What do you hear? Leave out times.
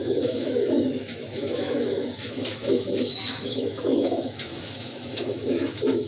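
Domestic pigeons cooing over and over, low and pulsing.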